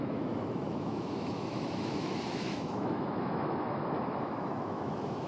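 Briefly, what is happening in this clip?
Ocean surf washing against shoreline rocks, with wind buffeting the microphone.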